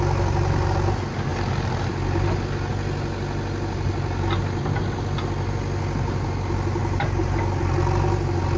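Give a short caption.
Diesel engine of heavy farm machinery running steadily at idle.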